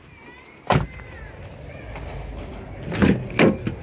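A car door shuts with a single thud about a second in. Two clunks near the end, as the 2009 Nissan Cube's rear door latch is released and the door is swung open.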